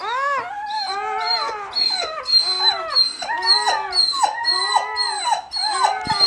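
Newborn puppies crying: a continuous string of short, high squealing whines, each rising and falling in pitch, about two to three a second.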